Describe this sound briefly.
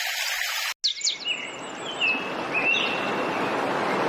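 Birds chirping, many short high calls scattered over a steady background hiss.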